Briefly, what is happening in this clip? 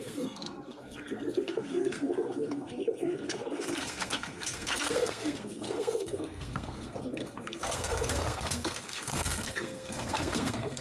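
Pair of Teddy pigeons cooing, a low throaty murmur that repeats.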